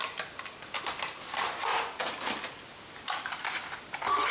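Plastic blister packs of die-cast toy cars being handled: irregular sharp clicks and short crinkles, the loudest about two seconds in and another cluster near the end.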